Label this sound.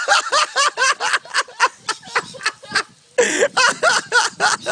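laughter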